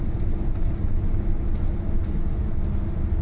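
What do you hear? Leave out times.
Truck engine and tyre noise heard from inside the cab while cruising on a highway: a steady low rumble with a constant hum.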